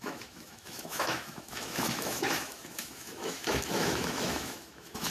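Nylon webbing and fabric of a plate carrier and backpack rustling and shifting as they are handled, with several sharp clicks and knocks from plastic buckles and hardware.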